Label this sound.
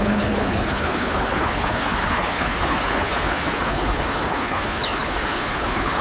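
traffic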